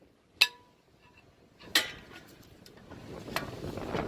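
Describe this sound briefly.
Trailer drum brake's star-wheel adjuster being turned with a screwdriver to back off the brake shoes.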